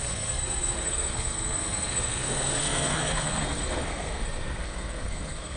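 MultiWii quadcopter's electric motors and propellers buzzing in flight. The sound swells about two and a half seconds in and then fades as the copter flies off into the distance.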